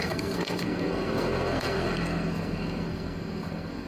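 Thin plastic bag rustling and crinkling while a new motorcycle ignition coil is taken out of it and handled, with small scattered clicks and one sharp click about two seconds in, over a steady low hum.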